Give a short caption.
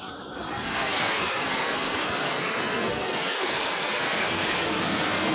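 F/A-18 Hornet jet engines at full power during a catapult launch from an aircraft carrier.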